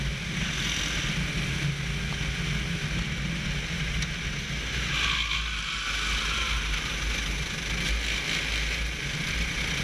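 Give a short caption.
A racing kart's engine running at race speed, heard from on board the kart, with a few brief higher-pitched patches.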